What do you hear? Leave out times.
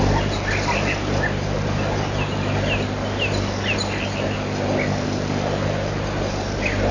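Birds chirping, short calls scattered throughout, over a steady low hum and hiss.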